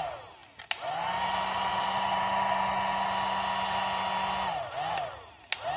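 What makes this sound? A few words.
toy hair dryer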